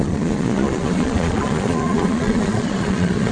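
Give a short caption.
Alpengeist, a Bolliger & Mabillard steel inverted roller coaster, running at speed with its train in motion: a loud, steady rumble of the wheels on the track, mixed with rushing air on the microphone.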